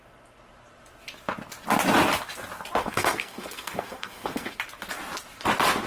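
Large plastic Priority Mail envelopes rustling and crinkling as they are handled and shifted against a cardboard box, with a few sharper crackles. The sound starts about a second in.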